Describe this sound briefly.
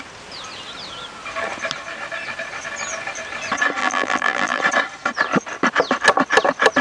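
A pestle pounding dry-roasted whole spices in a stone mortar.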